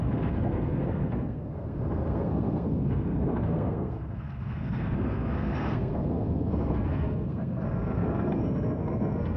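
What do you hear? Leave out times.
Wind buffeting the microphone while skating at speed: a low, rushing noise that swells and dips.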